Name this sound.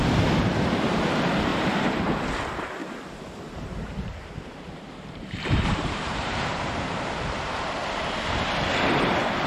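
sea waves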